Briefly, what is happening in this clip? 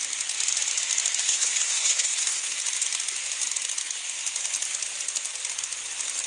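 KATO model electric trains running along the layout track: a steady high hiss of wheels rolling on the rails with fine rapid clicking.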